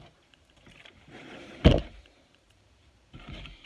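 Kitchen handling sounds: a single loud knock about two seconds in, as of something set down hard on the counter, with softer rustling and clatter around it.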